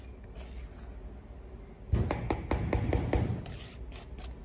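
Metal spoon folding thick cake batter in a plastic mixing bowl, with soft scraping, then a quick run of about eight clicks of the spoon knocking against the bowl a little past two seconds in.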